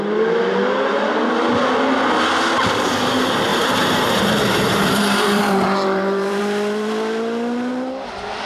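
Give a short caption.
Mitsubishi Lancer Evo IX hill-climb car's turbocharged 2.0-litre four-cylinder engine under hard acceleration. Its pitch climbs and drops again and again as it goes through the gear changes.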